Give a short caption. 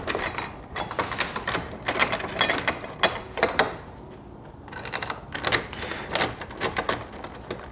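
Hand work on a smart deadbolt's metal mounting plate as it is fitted and screwed to the door: irregular clicks, taps and small metal rattles, coming in clusters.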